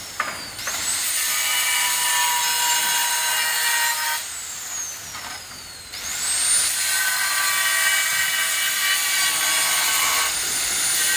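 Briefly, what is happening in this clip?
Handheld angle grinder cutting a red ceramic floor tile.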